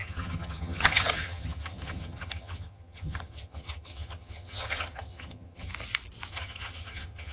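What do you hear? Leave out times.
Origami paper being folded, creased and tucked by hand: irregular crinkling and rustling.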